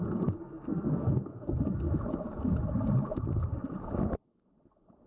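Muffled rumbling and sloshing of water heard underwater through a camera's housing, surging unevenly. It cuts off suddenly a little over halfway in, leaving a faint hiss for about a second, then silence.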